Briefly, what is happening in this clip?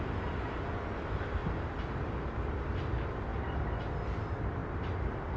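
Steady outdoor ambient noise at an open-air stadium, with a fluttering low rumble underneath and a few faint distant ticks and tones.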